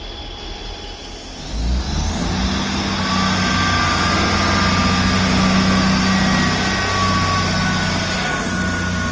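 A Class 158 diesel multiple unit's underfloor engines running with a steady low hum as the train moves slowly past, with thin high squeals over the top. The sound starts suddenly about two seconds in, after quieter station ambience.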